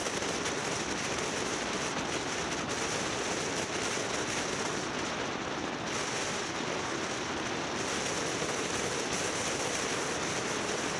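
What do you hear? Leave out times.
Steady, unbroken rumble and rush of a vehicle travelling along a road: engine, tyre and wind noise at an even level.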